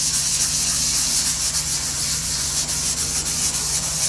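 A linen French-polishing rubber charged with shellac and pumice, rubbed in circles under moderate pressure over wood veneer: a steady gritty scrubbing hiss. This is the grain-filling stage, the pumice cutting the surface back and packing the grain with wood powder, pumice and shellac.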